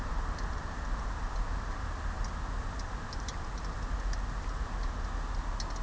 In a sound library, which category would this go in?
Soundscapes > Nature